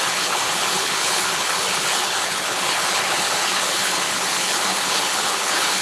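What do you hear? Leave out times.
Electric arc welding a seam around an automotive torque converter turning in a converter welding machine.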